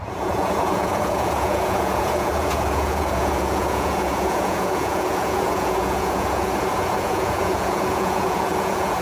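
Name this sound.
air blower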